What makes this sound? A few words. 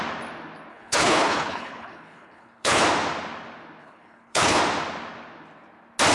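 pistol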